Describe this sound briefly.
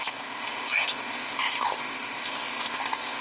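Paper food wrappers crinkling and rustling in the hands, many short squeaky crackles, over a steady low hum.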